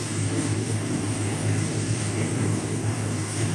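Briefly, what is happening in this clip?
Carrot brush washing and peeling machine running steadily with a constant low hum.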